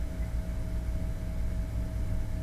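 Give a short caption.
Steady low background hum with a faint, even mid-pitched tone held throughout; nothing starts or stops.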